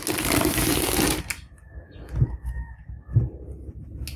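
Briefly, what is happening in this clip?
Clear plastic wrapping crinkling as it is pulled off a vinyl LP sleeve, in two long crackly bursts.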